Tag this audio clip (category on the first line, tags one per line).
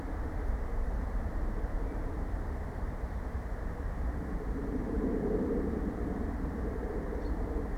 Soundscapes > Nature
soundscape
raspberry-pi
natural-soundscape
alice-holt-forest
nature
phenological-recording
field-recording
meadow